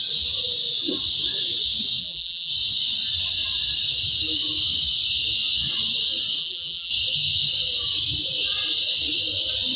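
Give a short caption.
Steady, high-pitched chorus of insects, unbroken for the whole stretch.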